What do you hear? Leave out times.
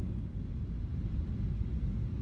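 Airliner cabin noise in flight: a steady low rumble that holds even throughout.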